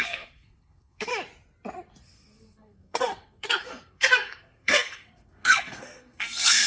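A baby laughing in short bursts, about nine quick falling-pitched squeals, then near the end breaking into a loud continuous wail.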